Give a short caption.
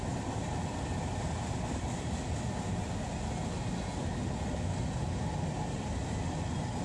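Freight train's covered hopper cars rolling steadily past, a constant loud rumble of wheels on rail.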